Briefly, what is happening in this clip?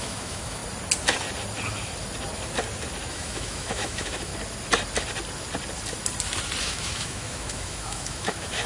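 Steady outdoor hiss with scattered sharp snaps and rustles as long-tailed macaques scramble through grass and climb a thin woody vine.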